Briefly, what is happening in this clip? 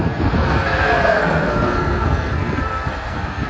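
Amtrak passenger train passing at speed: a steady rumble of wheels on the rails.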